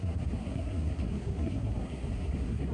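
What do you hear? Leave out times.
A motorboat under way: a steady low engine and hull drone, with wind buffeting the microphone.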